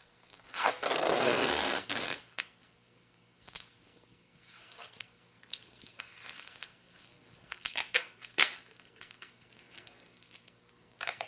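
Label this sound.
duct tape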